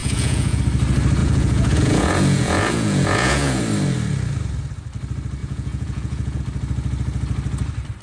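Honda Winner's 150cc single-cylinder engine running. It is revved twice, about one and a half and three seconds in, then settles to a steady idle. This is a test run after the water pump shaft and gear were replaced to cure a 'rè rè' buzz caused by a loose shaft-to-gear fit, which the mechanic calls solved.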